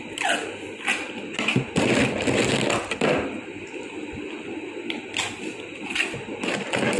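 A yellow Labrador crunching a hard Marie biscuit: irregular crisp cracks and crunches in two spells, with a short pause about three and a half seconds in.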